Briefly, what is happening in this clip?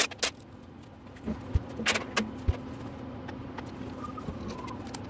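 Steel hand tools and engine parts clinking and clattering against a small-block Chevy engine block and its steel cart.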